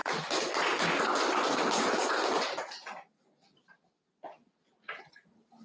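Audience clapping for about three seconds after the closing vote of thanks, then the applause dies away into scattered faint sounds.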